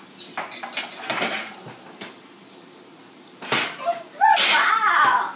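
A wooden rolling pin knocking and clattering several times against a kitchen counter and sink, then a loud, high-pitched toddler's voice about four seconds in.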